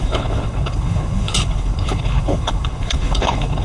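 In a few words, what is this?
parts handling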